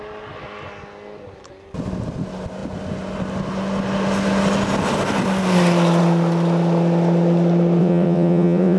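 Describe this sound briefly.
Rally car engine at full throttle on a gravel stage, rising in pitch as it accelerates and dipping sharply at each lift or gear change.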